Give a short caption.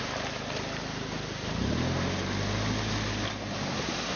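Cars and SUVs driving one after another through a shallow river ford, their tyres splashing and churning the water while their engines run.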